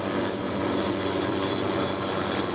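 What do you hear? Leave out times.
Hughes 500 helicopter's turbine engine and rotor running steadily under load as it pulls hard line through the stringing blocks, a constant engine drone made of several steady tones.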